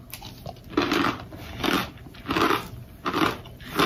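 A mouthful of toasted corn kernels (corn nuts) being chewed, with about five crunches at an even pace, roughly one every two-thirds of a second, starting about a second in.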